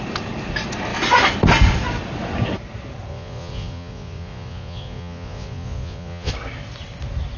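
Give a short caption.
Atlas stone heaved over a bar and dropped onto a wooden platform.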